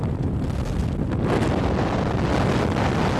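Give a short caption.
Strong gusting wind buffeting the microphone.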